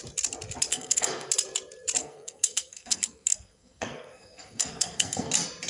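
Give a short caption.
Ratchet strap being cranked, its pawl clicking in quick irregular runs as the strap is tightened to pull two steel tower sections together.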